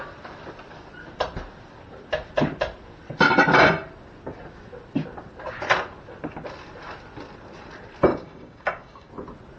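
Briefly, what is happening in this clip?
Kitchen clatter: scattered knocks and clinks of dishes, pots and utensils.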